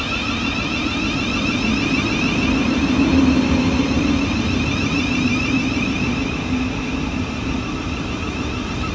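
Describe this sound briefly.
Sixteen-car Thameslink Class 700 electric multiple unit, two units coupled, passing along the platform.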